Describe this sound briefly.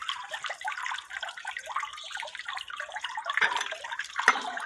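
Water trickling and splashing down the tiers of a small three-tier cement garden fountain, a steady sound of falling water.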